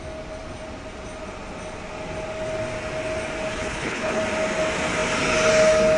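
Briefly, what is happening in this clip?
PESA Elf electric multiple unit moving slowly past along the platform, its electrical equipment giving a steady whine over the rumble of the wheels.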